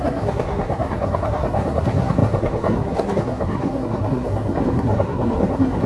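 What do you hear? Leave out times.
Indian passenger train running at speed, heard from the open doorway: the steady rattle and clatter of the coach's wheels on the rails, with a few sharp clanks.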